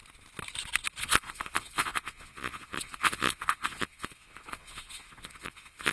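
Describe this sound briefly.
Mountain bike ridden fast down a rough dirt singletrack: constant irregular rattling and knocking as the bike jolts over bumps and stones, with tyre noise on the dirt and a low rumble, heard through a GoPro carried by the rider.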